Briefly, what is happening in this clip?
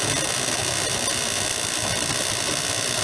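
Wire-feed welding arc on mild steel plate, a steady hiss that runs on without a break as a bead is laid.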